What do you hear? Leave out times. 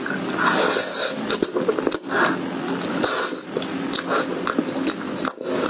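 Close-miked chewing of a sticky purple glutinous rice cake coated in chocolate sauce: continuous wet, squishing mouth sounds with many small clicks and smacks.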